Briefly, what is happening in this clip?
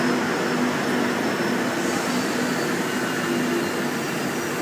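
Sydney Trains K-set double-deck electric train arriving at the platform: a steady rolling rumble with wheel noise.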